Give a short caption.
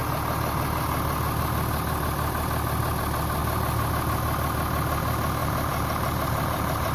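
Fendt Favorit 514 C Turboshift tractor's diesel engine idling steadily.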